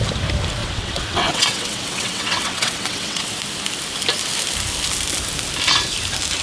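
Sizzling and scattered crackles from a charcoal fire under a whole beef carcass roasting on a spit, with a couple of louder pops about one and a half seconds in and near the end.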